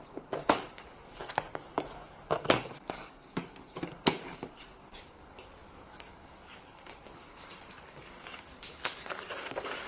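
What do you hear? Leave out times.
Plastic packing straps on a large cardboard box being cut and pulled off: a run of sharp snaps and clicks.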